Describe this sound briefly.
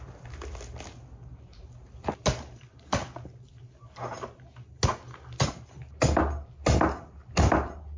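Whole roasted lamb carcass being torn apart by hand.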